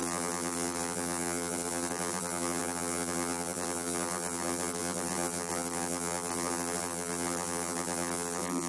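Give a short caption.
Steady low hum of the idling game-drive vehicle's engine.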